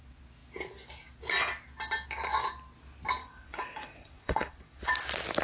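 Scattered light clinks and knocks of a water bottle being handled and raised to drink, with one sharper knock about one and a half seconds in and a cluster of knocks near the end.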